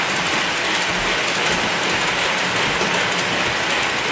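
Model freight train running along the layout track, a steady rolling noise of its wheels on the rails.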